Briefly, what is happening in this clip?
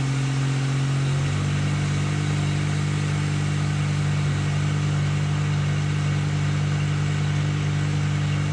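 Ventrac compact tractor engine running steadily just after starting.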